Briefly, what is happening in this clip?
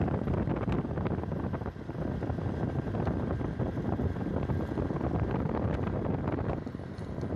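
Honda motorcycle engine running at cruising speed, with wind buffeting the microphone.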